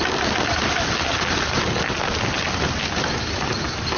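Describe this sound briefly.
Snail shells rolling over fine gravel.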